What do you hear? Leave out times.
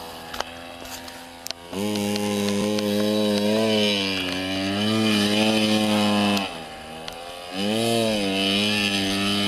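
Small youth dirt bike engine revving hard under throttle, its pitch wavering as the rider works the throttle through turns in the sand.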